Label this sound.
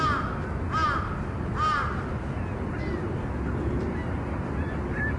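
crow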